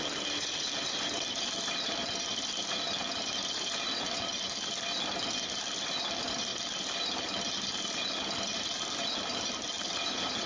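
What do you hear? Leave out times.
A cardboard-envelope folding and gluing machine (folder-gluer) running. Its belts and rollers make a steady, rapid mechanical rattle with a high, steady whine.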